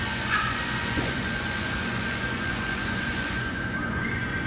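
Industrial robot's drill head end-of-arm tool running through a drill-and-countersink cycle: a loud, steady hiss with a steady high whine over it and a click about half a second in. The hiss cuts off suddenly near the end while the whine carries on.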